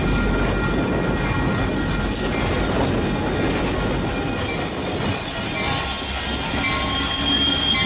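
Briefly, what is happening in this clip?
A Metra MP36PH-3S diesel-electric locomotive running light past at low speed. The diesel engine's rumble is heaviest as it passes, under a steady high squeal of several pitches from its wheels on the curving track.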